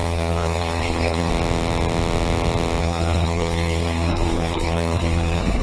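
SJRC F11 4K Pro quadcopter's motors and propellers humming steadily in flight, one even multi-toned hum that holds a constant pitch as the drone creeps forward.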